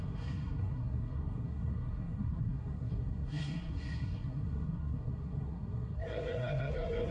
santo domingo, dominican republic, my aunts apartment, out of her window
santo domingo, dominican republic. Aunts apartment. ridiculous bird call, this is the sonic environment of many apartment complexes in santo domingo